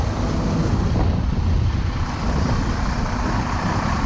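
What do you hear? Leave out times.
Heavy wrecker's diesel engine running steadily beside the semi, with wind buffeting the microphone.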